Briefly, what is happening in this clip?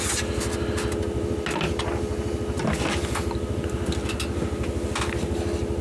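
Cordless drill with a countersink bit running in short bursts, chamfering the edge of a drilled hole in 6 mm plywood.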